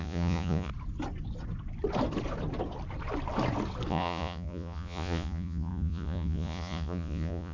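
Small fishing boat on calm water: a low steady rumble with water trickling and a few light knocks and clicks, the sharpest about two and about four seconds in.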